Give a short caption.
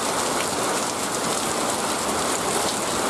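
Steady rain falling on wet ground and puddles, an even hiss that holds throughout.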